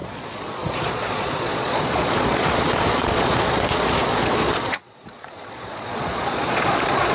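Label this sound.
insects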